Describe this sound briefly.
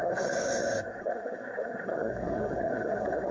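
Scuba regulator breathing underwater.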